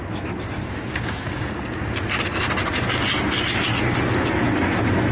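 Potting soil being scooped and scraped into a plant pot, with gloved hands working it in: faint scratchy rustles that start about one and a half seconds in and come in a quick run.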